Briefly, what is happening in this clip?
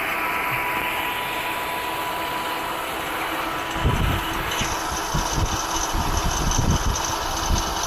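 1970 Waken-Maro 8-A engine lathe running with its spindle turning: a steady mechanical hum with a few faint steady tones.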